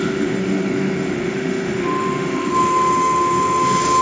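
Automatic tunnel car wash running: a steady mechanical hum under an even hiss of spray and washing. A thin, steady high tone joins about halfway through.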